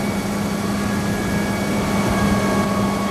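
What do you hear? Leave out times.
Truck engine running with a steady drone and road noise.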